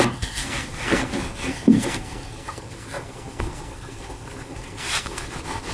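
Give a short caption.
Wooden rolling pin rolling over flour-dusted noodle dough on a wooden table: faint rubbing and scraping with a few light knocks.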